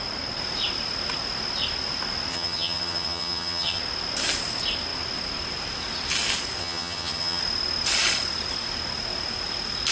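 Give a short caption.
Black rhinoceros spray-marking its territory.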